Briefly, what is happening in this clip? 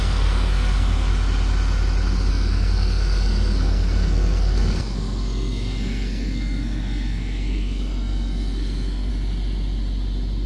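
Heavy road-construction machinery running.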